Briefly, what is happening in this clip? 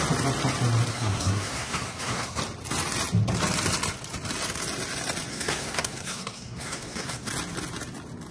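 Clear cellophane wrapping film crinkling and rustling as hands gather and tuck it.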